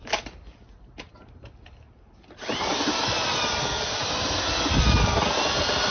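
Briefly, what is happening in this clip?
A few scattered light knocks.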